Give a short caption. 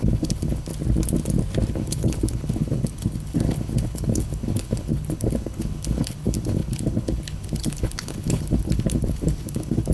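Wood fire burning in a fireplace: logs crackling with frequent irregular sharp pops over a low, steady rush of the flames.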